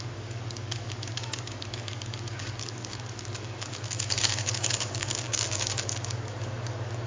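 Foil seasoning sachet from Maggi instant noodles shaken and tapped over a pan of hot water, giving rapid crinkling and ticking with two louder spells, one around the middle and one near the end. A steady low hum runs underneath.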